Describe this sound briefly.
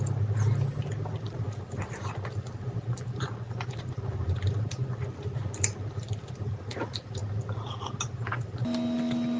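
Close-up chewing and biting of chewy rice cakes in spicy sauce, with soft wet mouth sounds and scattered small clicks, over a faint steady low hum.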